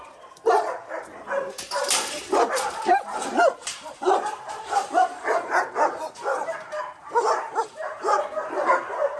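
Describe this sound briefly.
Many kennelled dogs barking continuously, their barks overlapping with no break.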